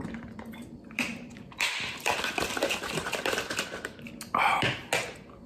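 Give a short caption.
Plastic shaker bottle being handled.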